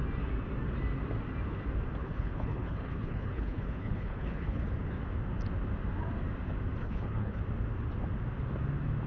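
Steady outdoor city ambience: a low, even hum of distant road traffic with no distinct events.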